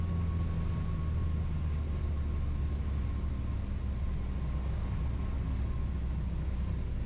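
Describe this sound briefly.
Cabin sound of a Piper Turbo Arrow IV's turbocharged six-cylinder engine and propeller at landing power, a steady low drone through touchdown and rollout.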